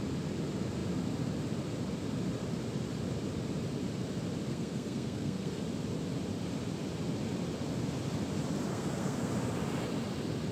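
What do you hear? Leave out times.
Surf breaking continuously along a sandy beach, a steady rushing wash of waves, mixed with wind buffeting the microphone.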